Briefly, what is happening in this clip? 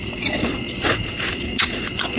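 Slushy freezer frost being bitten and chewed: irregular crunches.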